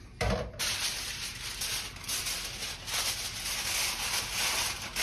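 A thump about half a second in, then aluminum foil crinkling and rustling as it is pressed and folded down over a foil roasting pan.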